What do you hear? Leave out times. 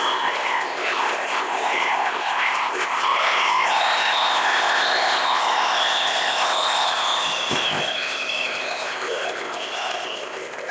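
Arena crowd shouting during ground fighting in an MMA bout, with high drawn-out calls over the noise.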